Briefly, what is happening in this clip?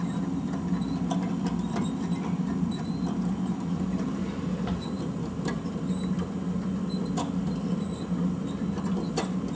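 Kinetico 3-Man Clock Junior kinetic clock running: a steady low motor hum under scratchy clicking and rattling from its moving parts.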